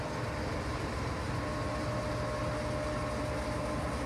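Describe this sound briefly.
Pakistan Railways GEU-40 diesel-electric locomotive pulling a passenger train out of the station.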